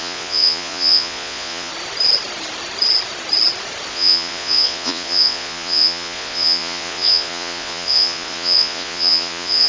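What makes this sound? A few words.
cricket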